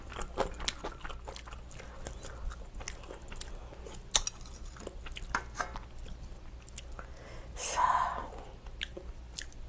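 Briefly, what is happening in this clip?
Close-miked chewing of spicy stir-fried pork and thick glass noodles: a run of wet mouth clicks and smacks.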